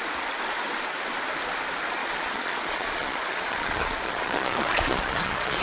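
River water running over stones, a steady rushing. From about four seconds in, wind buffeting the microphone adds uneven low rumbles.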